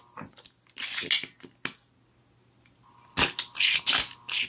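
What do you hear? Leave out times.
Spring-loaded solder sucker being cocked and fired at a soldering iron's tip to pull molten solder off motherboard pins.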